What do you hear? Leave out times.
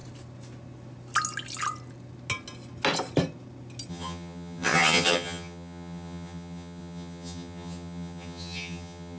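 Stainless steel pots and a lid clinking and clanking as a steamer pot is set up on the stove: scattered sharp metallic knocks.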